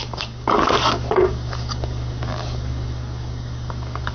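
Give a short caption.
Cardboard and paper packaging being handled: a few sharp clicks and a short crinkling rustle.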